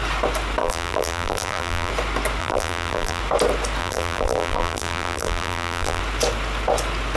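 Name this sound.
tapping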